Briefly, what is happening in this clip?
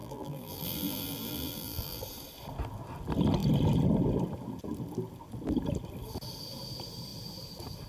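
Scuba diver breathing through a regulator underwater, two full breaths.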